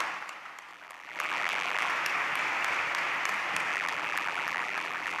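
Audience applauding, many people clapping together. The clapping dips briefly about half a second in, comes back as an even wash of clapping, and fades near the end.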